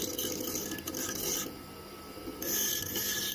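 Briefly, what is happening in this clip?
The edge of a leaf-spring steel cleaver being ground on a small abrasive wheel driven by an electric motor, making a high scraping grind over the motor's steady hum. The grind comes in passes.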